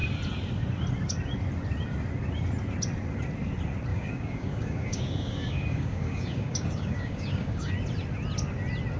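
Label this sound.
birds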